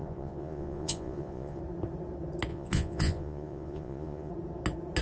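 A screwdriver works at a screw in the metal end plate of a brushless ebike motor, making a handful of short, sharp metallic clicks at uneven spacing, two of them in quick pairs. A steady low hum runs underneath.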